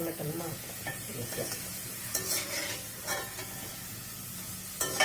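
Potato sticks deep-frying in hot sunflower oil in a metal wok, a steady sizzle, while a slotted spatula stirs and scrapes through them. A few clatters of the spatula against the wok, the loudest near the end as the fried sticks are lifted out of the oil.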